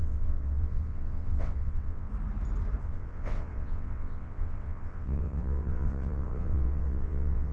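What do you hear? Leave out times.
Scattered light clicks and taps of a small dog's claws on a composite deck, over a steady low wind rumble on the microphone.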